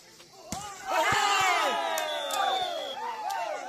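A sharp smack, then about a second in a crowd of spectators breaks into loud shouting and cheering together, many voices sliding down in pitch, as a rally in a volleyball match ends.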